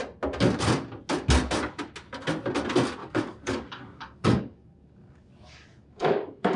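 Clear plastic crisper drawers of an LG refrigerator being slid along their tracks and pushed shut: a quick run of plastic clacks and knocks for about five seconds, then a few more near the end.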